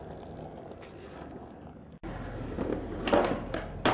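Skateboard wheels rolling on concrete. After a sudden cut, louder rolling comes in, followed by a clatter of the board hitting the ground about three-quarters of the way through.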